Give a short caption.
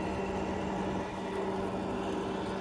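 Cable-car basket's pulley wheels rolling along the overhead steel cable: a steady rolling hum with a few held tones.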